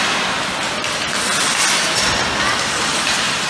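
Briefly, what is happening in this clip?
Steady rushing noise of a game in play in a gym or arena, broken by a few sharp knocks.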